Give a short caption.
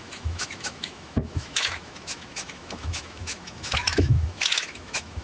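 Aerosol spray-paint cans hissing in short bursts as dark stripes are sprayed, mixed with sharp clicks and knocks of the cans being handled.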